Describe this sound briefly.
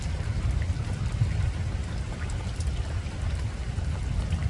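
Steady rain falling on a rooftop, with scattered drop ticks.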